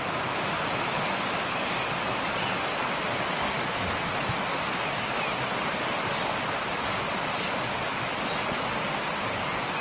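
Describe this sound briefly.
Steady, even rushing of a shallow river running over a stony bed.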